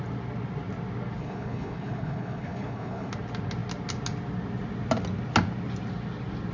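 Wooden chopsticks stirring and lightly tapping in a pot of soup, then a glass pot lid set onto the pot with two clinks near the end, over a steady background hum.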